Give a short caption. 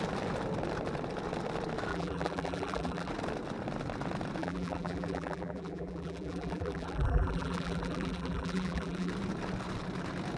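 Jeep Wrangler JKU's engine running as it drives slowly over a wet gravel trail, under a steady rush of wind and rain noise.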